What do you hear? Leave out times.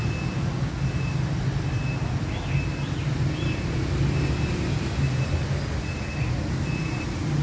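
Steady low engine rumble.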